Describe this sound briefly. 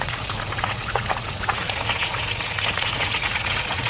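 Spring rolls deep-frying in hot oil in a pan.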